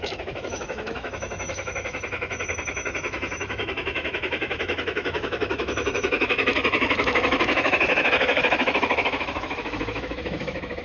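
Garden-scale model train, a red tender engine pulling orange coaches, running past on outdoor track with a fast, even rattling clatter. The clatter grows louder to a peak about seven and a half seconds in as the train passes close, then falls away.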